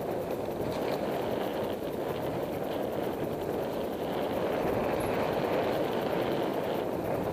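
Mountain bike riding down a dirt singletrack: a steady rush of wind and tyre noise on the camera's microphone.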